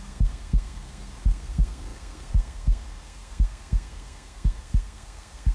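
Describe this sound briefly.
Recorded heartbeat.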